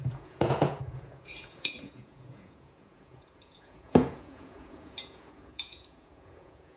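Metal spoon clinking and scraping against a ceramic plate, with knocks of the plate on a wooden table as it is tilted to gather the last of the sauce. A single sharp knock about four seconds in is the loudest sound, followed by two lighter ringing clinks.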